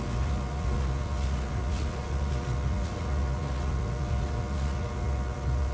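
Steady electrical mains hum and buzz: a low hum with a set of constant higher tones, unchanging throughout.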